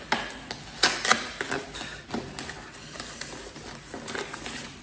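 Cardboard and paper parcel packaging being handled and opened: irregular crackles, rustles and light taps.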